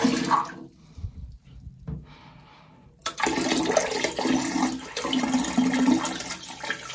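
Bleach pouring from a large plastic jug into an emptied toilet cistern, the liquid splashing into the tank. The sound drops away about half a second in and comes back strongly about three seconds in.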